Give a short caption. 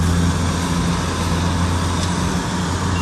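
Kubota DC-70G Plus combine harvester running under load as it cuts rice.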